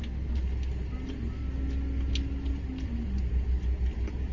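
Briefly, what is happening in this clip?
Low, steady idling rumble of vehicle engines heard from inside a stopped car, with a few faint clicks.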